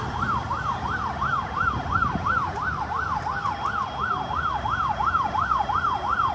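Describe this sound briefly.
Police vehicle siren on a fast yelp.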